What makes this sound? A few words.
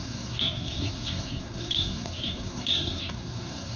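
cricket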